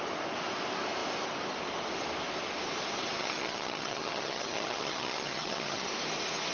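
E5 series Shinkansen pulling out of the station: a steady rush of traction motor and wheel noise, swelling slightly, with faint high tones above it.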